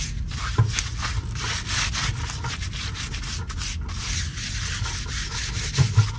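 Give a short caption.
A hand packing and smearing hydraulic cement into a chiselled-out crack in a concrete pool wall: a continuous gritty rubbing and scraping with small clicks, and a few soft knocks.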